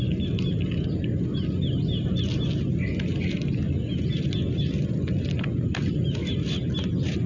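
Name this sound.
bird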